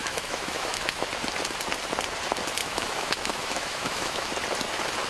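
Whole pig roasting on a spit over charcoal, its skin and dripping fat sizzling and crackling with many small, irregular pops.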